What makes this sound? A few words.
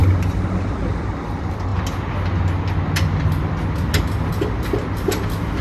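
machine hum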